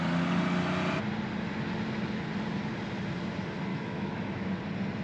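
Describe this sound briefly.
Heavy diesel truck engine running under load with rattle and road noise.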